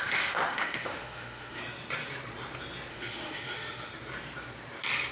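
Metal spoons clinking and scraping against stainless steel rice bowls and earthenware stone pots during a meal. A cluster of sharp clinks comes at the start and another about five seconds in, with quieter handling between.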